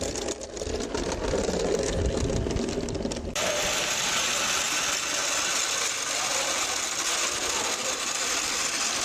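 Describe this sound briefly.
Small clockwork model locomotives running on a garden railway track: the wound spring motor whirring and the wheels and tinplate bodies rattling along the rails. The sound changes with each locomotive.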